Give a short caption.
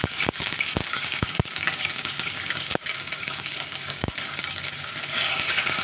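Ginger paste frying in hot mustard oil with whole spices.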